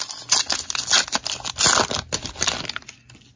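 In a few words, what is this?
card pack wrapper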